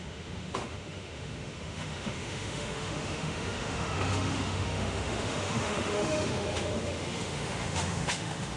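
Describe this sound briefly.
Steel plates and bowls clinking against one another and against large aluminium pots: several short, sharp clinks spread through, over a steady background rumble.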